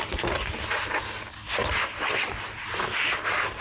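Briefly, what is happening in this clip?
A stiff cardboard sheet from a calendar's packaging being handled, flexed and turned over by hand: a dense run of taps, scrapes and crinkles.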